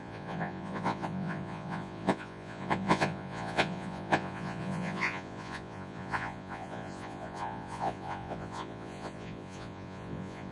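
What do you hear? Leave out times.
Rottweiler gnawing a raw pork bone: irregular sharp cracks and clicks of teeth on bone.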